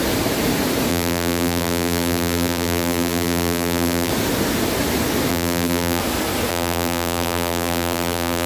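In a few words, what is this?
stream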